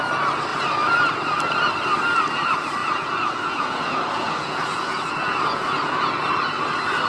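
Many gulls calling at once, a dense chatter of overlapping wavering cries.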